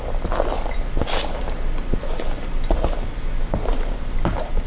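Diced carrots and onions sliding off a flexible plastic cutting mat and pattering into a ceramic slow cooker crock, with several short light knocks spread through.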